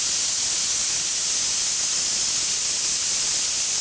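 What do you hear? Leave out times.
Stovetop pressure cooker's weighted whistle valve venting steam.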